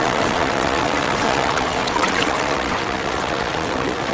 白沙灣, Shimen Dist., New Taipei City - the waves
Big waves, sound of the waves
Zoom H4n+Rode NT4(soundmap 20120625-45 )